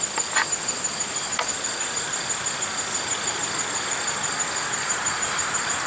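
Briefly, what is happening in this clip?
Crickets trilling steadily in a high, evenly pulsed chorus.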